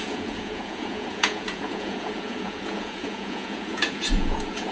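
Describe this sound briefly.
Metal slotted spoon clinking and scraping against a metal kadai as potatoes are lifted out of mutton curry, with scattered light clicks over a steady low background noise.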